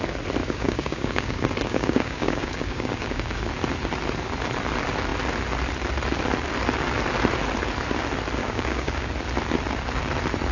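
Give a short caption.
Steady rain falling, a dense patter of many small raindrop taps.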